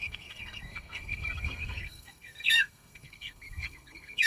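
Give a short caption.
A flock of young chickens peeping and chirping. Five loud single calls that slide down in pitch stand out.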